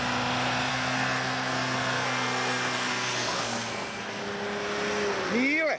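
Cars and vans driving past on a road: a steady engine hum under a broad rush of tyre and road noise, with a brief rising pitched sound just before the end.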